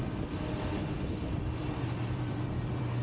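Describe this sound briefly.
Suzuki outboard motor running steadily at cruising speed, with water rushing along the hull and wind buffeting the microphone.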